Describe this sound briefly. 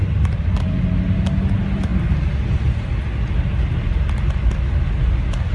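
Steady low road and engine rumble heard inside a car's cabin, tyres running on a wet road, with scattered light ticks throughout.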